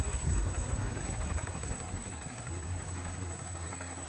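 Eurocopter EC665 Tiger attack helicopter flying low: a steady, fast rotor chop over engine noise, which gets louder about a quarter of a second in.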